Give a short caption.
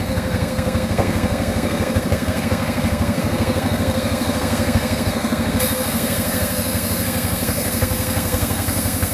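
Large sawmill band saw running steadily as mango wood is fed through it, a constant engine-like machine drone.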